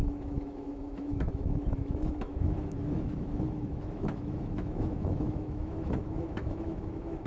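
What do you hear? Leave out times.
Bicycle rolling on asphalt, heard through a handlebar-mounted camera.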